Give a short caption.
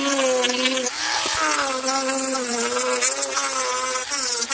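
Dremel rotary tool with a small sanding drum sanding dried papier-mâché, its motor whining steadily with the pitch wavering and dipping as it works the surface.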